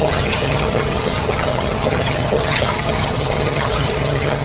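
Kitchen tap water running steadily into a wok in a stainless steel sink as the wok is rinsed and scrubbed by hand.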